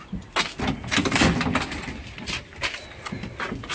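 Dogs whining behind a closed house door, mixed with short clicks and rustles as the door is reached and its knob is grasped.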